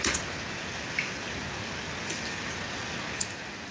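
A single sharp computer click just after the start, as when advancing a presentation slide, then faint room tone with a much fainter tick near the end.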